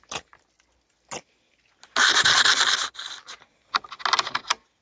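Camp cookware and a utensil being handled on a metal table: a few light clicks, then a scraping rush lasting about a second, and a shorter scrape with clicks near the end.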